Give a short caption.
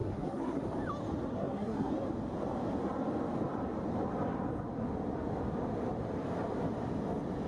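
Ocean surf washing steadily, with wind buffeting the microphone.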